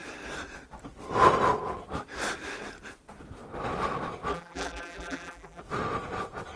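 A man breathing in and out hard while doing jumping jacks, a breath about every second.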